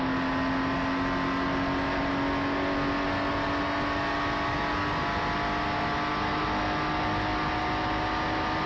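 Porsche 911 flat-six engine at high revs under full throttle, its pitch creeping slowly upward as the car accelerates. Near the end the sound drops in level and then cuts off abruptly.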